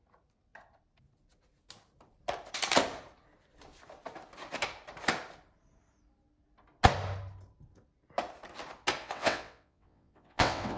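Plastic clicks, clunks and rattles of a toy foam-dart shotgun blaster being handled and worked, with a few sharp knocks.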